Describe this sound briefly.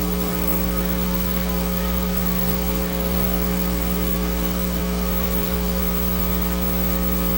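Steady electrical mains hum, a buzz made of many evenly spaced tones.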